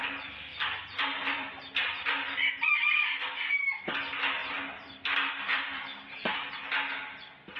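Chickens clucking in short repeated calls, with a rooster crowing once about two and a half seconds in.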